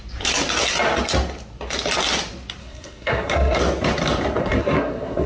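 A plastic-lidded cinnamon spice jar being handled: its lid twisted open and the jar shaken over a mixing bowl. It makes two runs of rapid clicks and rattles with a short pause between them.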